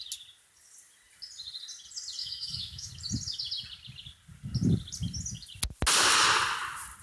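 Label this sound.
revolver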